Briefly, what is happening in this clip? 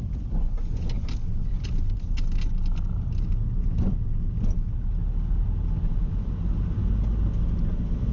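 Car driving on the road, heard from inside the cabin: a steady low rumble of engine and tyres.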